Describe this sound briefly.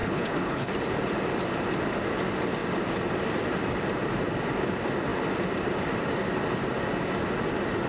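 Steady rushing noise with a faint whine, mostly from a vehicle's defroster fan and the cooling fans on its power inverters.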